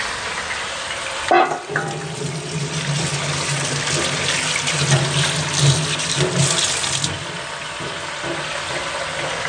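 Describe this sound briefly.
Beef ribs sizzling as they fry in hot oil in a pressure cooker, a steady hiss with a short knock now and then.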